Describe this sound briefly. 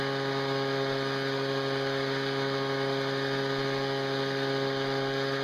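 Leaf blower running at a steady, unchanging speed.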